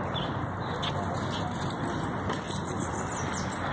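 Steady outdoor background noise, an even rumbling hiss with no breaks, with a few faint high chirps over it.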